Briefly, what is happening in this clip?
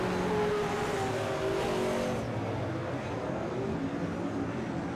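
A pack of speedway saloon race cars running together on a dirt oval, their engines revving with shifting pitches.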